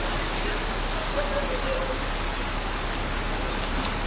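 Steady hiss of floodwater running across a flooded street.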